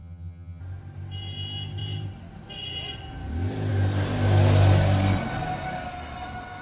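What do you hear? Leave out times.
A motor vehicle passing close by.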